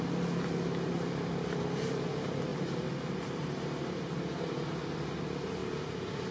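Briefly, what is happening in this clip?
A steady low mechanical drone, like a motor running.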